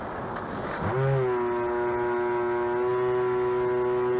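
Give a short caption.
Electric motor and propeller of a Bixler 2 RC glider running, heard from an onboard camera.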